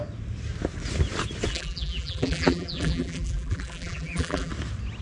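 Small birds chirping in short repeated calls, with a few sharp knocks and rustles from the canvas soft top of a Mahindra Thar being pulled and fitted, over a low steady rumble.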